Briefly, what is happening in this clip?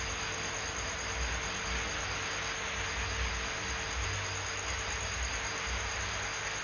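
Two crickets trilling steadily at different pitches.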